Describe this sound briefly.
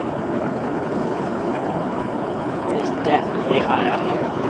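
Skateboard wheels rolling on asphalt: a steady rumble with a few light clicks as the board rides over the street surface.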